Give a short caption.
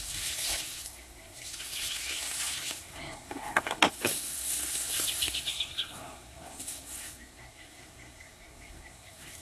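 Geese honking, with other poultry calling now and then.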